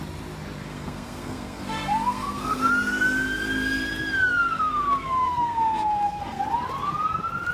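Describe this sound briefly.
Emergency vehicle siren in a slow wail.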